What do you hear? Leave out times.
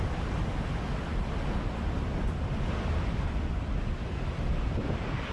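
Derecho storm winds buffeting the microphone with driving rain.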